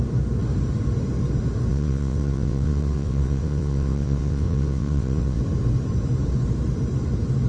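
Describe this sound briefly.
Steady in-cabin noise of a Boeing 717-200 on approach: a low, even rumble of airflow and its rear-mounted Rolls-Royce BR715 turbofans, with faint steady higher whine tones above it.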